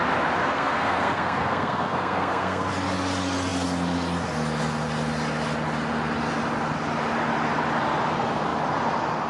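Emirates Boeing 777 jet engines during landing touchdown and rollout, a steady roar. A low hum joins in partway through and drops in pitch in one step about four seconds in.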